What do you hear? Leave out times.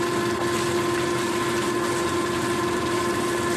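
Sliced sausages sizzling in a frying pan, with scattered light clicks of a utensil stirring them against the pan. A steady hum runs underneath.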